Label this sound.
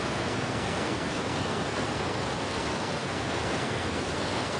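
river rapids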